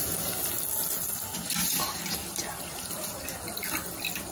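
Soaked sella rice tipped from a metal slotted spoon into a pot of boiling water: soft watery splashing, with one sharp tap a little under two seconds in.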